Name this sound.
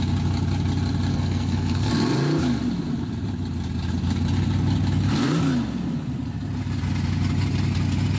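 car engine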